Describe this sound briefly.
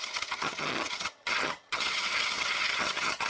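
Stick (arc) welding electrode arc crackling and hissing.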